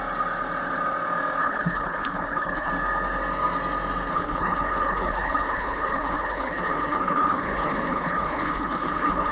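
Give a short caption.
A vehicle's motor running steadily during a ride, with a steady high whine over a low rumble.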